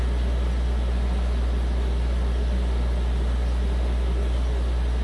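Steady low electrical hum from running aquarium equipment, with a faint even hiss over it and no change in level.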